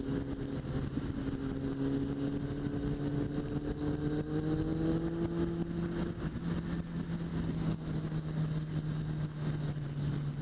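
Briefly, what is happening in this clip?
Suzuki GSX650F's inline-four engine running at cruising speed over a steady rush of wind and road noise.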